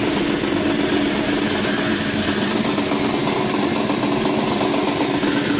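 Dry-soybean dehulling machine running steadily under power: a continuous mechanical drone with a dense rushing noise over it as the beans are hulled.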